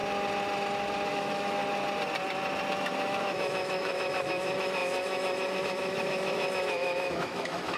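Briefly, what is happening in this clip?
1/16-scale RC Supershark jaw crusher model running under load.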